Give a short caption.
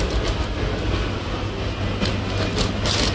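Plastic ice-cream wrappers crinkling as they are handled in a shopping cart, in short scattered crackles, with a low steady hum underneath.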